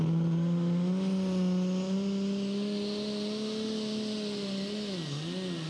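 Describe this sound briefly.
Super stock pulling tractor's engine at full throttle under the sled's load.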